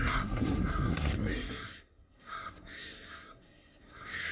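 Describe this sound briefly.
Striated caracaras calling.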